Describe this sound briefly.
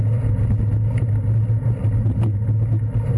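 Loud, steady low rumble of a bicycle riding over wet city pavement, heard through a handlebar-mounted GoPro Hero 2 in its waterproof housing.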